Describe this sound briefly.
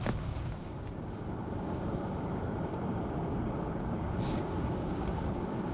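Steady low running noise of a car heard from inside the cabin, with a few faint clicks.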